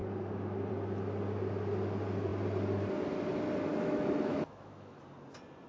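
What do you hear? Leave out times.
SNCF train horns sounding in several separate takes, each blast dropping from a high note to a low one.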